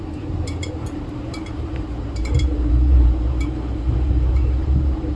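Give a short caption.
Miele W Classic front-loading washing machine in its main wash, the drum tumbling the laundry over a steady motor hum.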